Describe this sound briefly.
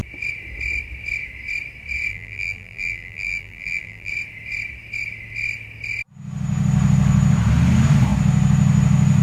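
Mercedes GTD race car's V8 engine idling while warming up.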